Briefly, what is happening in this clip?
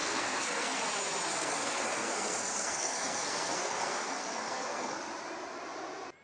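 Twin-engine jet airliner on landing approach passing low overhead.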